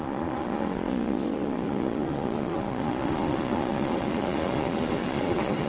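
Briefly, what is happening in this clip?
Class 158 diesel multiple unit with Cummins engines arriving into the platform and drawing past close by, growing louder.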